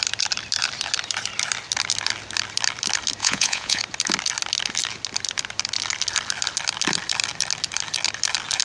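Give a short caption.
Aerosol spray-paint can being shaken hard.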